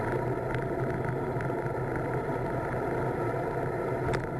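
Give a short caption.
Wind rushing over the camera's microphone during a fast road-bike descent, mixed with the hum of the tyres on the asphalt.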